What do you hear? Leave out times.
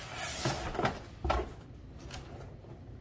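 Unpacking a boxed grill.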